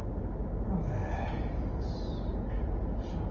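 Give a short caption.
Steady low room rumble.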